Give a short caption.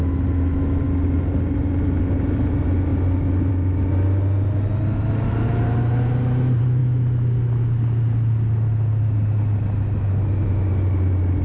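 Kawasaki Z750 motorcycle's 748 cc inline-four engine running on the move under a steady rush of noise.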